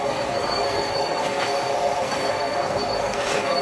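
Paper straw making machine running: a steady mechanical hum made of several held tones, with a faint high whine over it.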